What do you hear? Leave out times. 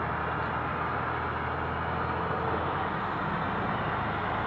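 An engine running steadily, like a motor vehicle, with a steady hiss of noise over it.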